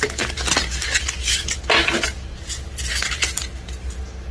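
Tarot cards being handled and shuffled: a run of quiet papery flicks and rustles, with one louder snap about two seconds in.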